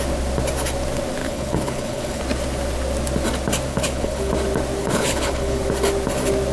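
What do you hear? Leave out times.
Soft lead pencil writing on paper: a quiet, irregular run of short scratches and strokes.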